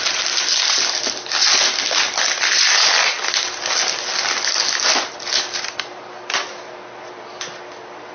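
Hockey trading card pack wrapper being torn open and crinkled by hand, a dense crackling for about five seconds, then a few faint clicks as the cards come out.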